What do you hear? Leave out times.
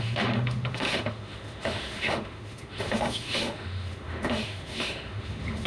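A hand mixing crumbly wheat-flour dough in a bowl, the fingers scraping and rubbing against the bowl in about a dozen short, irregular strokes.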